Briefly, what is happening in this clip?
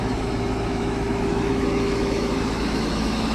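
Tumosan 8195 tractor's diesel engine running under load with a steady drone as the tractor, its rear wheels dug into a pit of loose soil, works to climb out.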